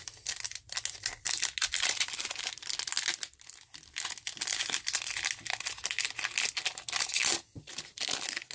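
Foil booster-pack wrapper crinkling and tearing as it is ripped open by hand, a dense run of crackles; it quietens about seven and a half seconds in as the cards are slid out.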